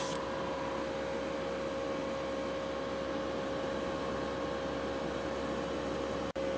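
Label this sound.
spray booth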